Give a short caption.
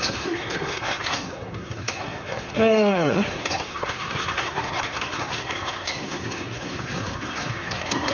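Wire whisk stirring coconut milk in a stainless steel saucepan, scraping steadily against the metal with light clinks.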